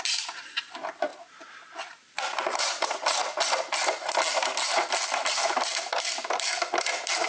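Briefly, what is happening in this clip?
Socket ratchet clicking rapidly as it spins out the 10 mm bolts on an engine's valve cover.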